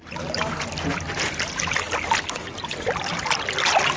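Lake water splashing and trickling around a pedal boat, with small irregular splashes and knocks.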